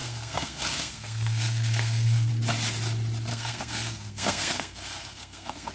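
Plastic packing bag crinkling and rustling as it is handled, with a few sharp crackles.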